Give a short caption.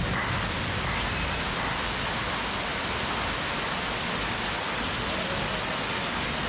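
Heavy rain falling steadily in a dense, even hiss.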